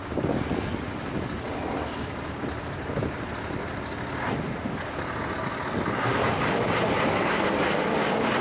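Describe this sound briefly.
Scania R500's 16-litre V8 diesel running through a loud exhaust.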